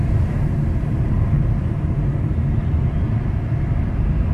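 Car driving along a city street, with a steady low rumble of engine and tyre noise.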